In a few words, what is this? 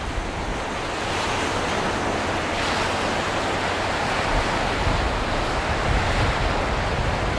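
waves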